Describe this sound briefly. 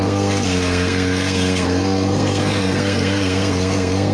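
Petrol brush cutter engine running at high revs, its pitch wavering as it cuts through undergrowth.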